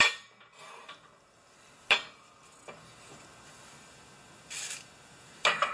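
Steel press plates, spacers and a control arm being handled and set down on the steel bed of a hydraulic shop press: a few sharp metal knocks, a short scrape, and near the end a clank that rings briefly.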